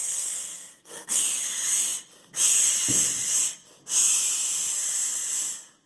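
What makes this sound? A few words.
spray can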